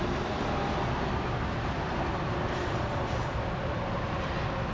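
Steady low outdoor rumble like traffic, with faint scrapes of a paintbrush spreading silicone roof coating over the roof membrane.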